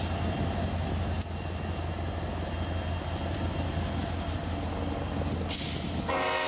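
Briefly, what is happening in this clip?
Union Pacific intermodal train's diesel locomotives passing, their engines running with a steady low drone along with wheel noise.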